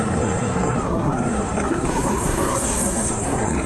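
Wind rushing over a phone microphone carried on a moving motorcycle, over a steady rumble of motorcycle engine and tyre noise.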